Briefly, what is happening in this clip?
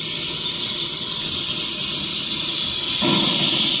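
Instant Pot pressure cooker venting steam through its quick-release valve into a PVC pipe that runs down into a glass vase: a steady high hiss. It slowly weakens as the pressure drops.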